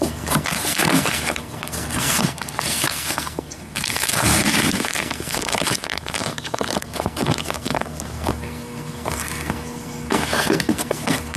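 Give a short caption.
Close-up rustling and scraping with many sharp clicks and cracks.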